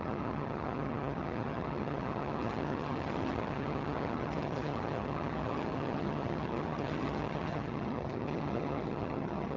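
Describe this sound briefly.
River whitewater rushing steadily around a kayak's hull as it rides through a rapid.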